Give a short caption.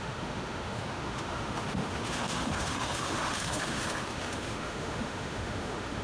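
Steady rush of creek water.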